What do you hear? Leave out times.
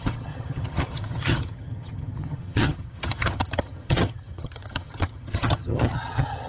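Irregular clicks and knocks of items being handled and set down in a car boot: plastic DVD cases clacking against each other and a plastic basket being moved, with a few louder knocks.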